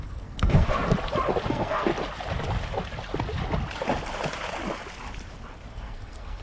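Dogs wading and splashing through a shallow, fast-running stream, over the steady rush of the water. The splashing is loudest in the first couple of seconds and then eases off.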